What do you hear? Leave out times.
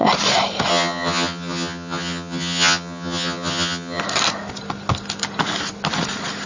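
Silicone hair-dye brush dragged through wet paint on paper: faint, irregular scraping strokes.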